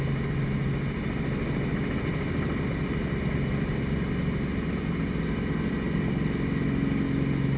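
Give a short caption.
Light piston helicopter's engine and main rotor running steadily, heard from inside the cockpit as it lifts off and climbs.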